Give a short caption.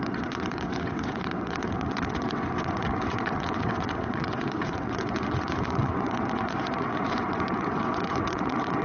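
Distant jet noise of an Airbus A319 on final approach: a steady hiss full of small crackles.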